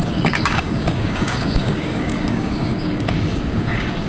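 House crows' beaks pecking and knocking in a plastic food bowl, a quick cluster of clicks about half a second in, with a few short bird chirps over a steady low rumble of background noise.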